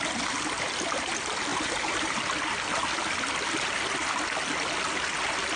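Shallow brook flowing over rocks, a faint, steady trickle of running water.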